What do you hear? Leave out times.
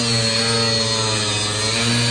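A handheld cutoff grinder cutting into a 1968 Firebird's body, its motor pitch dipping and recovering over and over as the wheel bites and is eased off. The panel is fiberglass and Bondo filler rather than steel.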